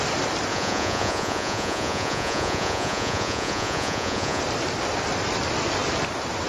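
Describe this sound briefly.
Heavy rain pouring down and splashing onto wet rock and pooled water, a steady dense hiss of drops.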